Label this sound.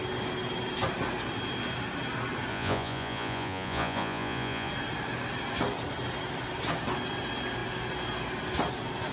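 bag-making machine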